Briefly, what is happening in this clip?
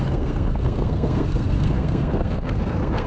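Wind rushing over the microphone on a moving motorcycle, with the motorcycle engine running underneath; a steady, loud rumble throughout.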